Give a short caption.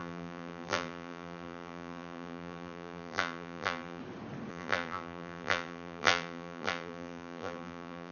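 Kitchen knife chopping green bell peppers into large pieces, each cut ending in a sharp knock on a plastic cutting board.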